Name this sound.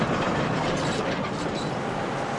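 hangar door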